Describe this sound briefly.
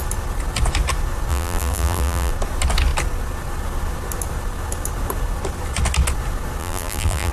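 Computer keyboard keys pressed in short, scattered clicks, over a low steady hum.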